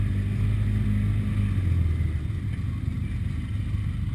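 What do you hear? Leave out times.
Side-by-side UTV engine running steadily on a trail.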